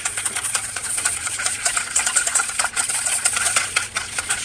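Wire whisk beating eggs and milk in a stainless steel mixing bowl: rapid, irregular clicking and scraping of the wire tines against the metal bowl.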